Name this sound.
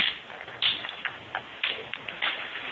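clicks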